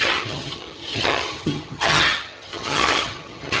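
Plastering trowel scraping wet plaster along a taped plasterboard joint in repeated strokes, about one a second, as the tapes are filled out.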